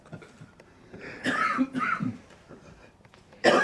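A person coughing a few times in short bursts, the loudest near the end.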